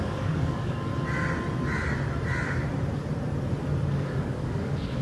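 Three short harsh calls, like a bird's, about half a second apart, over a steady low background rumble.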